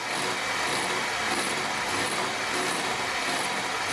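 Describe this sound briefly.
Electric hand mixer running with its twin beaters whipping egg whites in a glass bowl.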